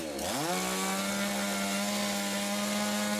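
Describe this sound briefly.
Chainsaw engine revved over and over.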